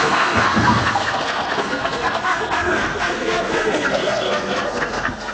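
A group of listeners laughing at a joke's punchline, the laughter loudest at first and gradually dying down.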